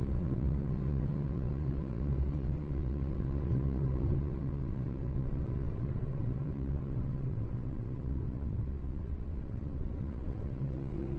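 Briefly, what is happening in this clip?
Car engine and tyre-and-wind rumble heard from inside the cabin at highway speed.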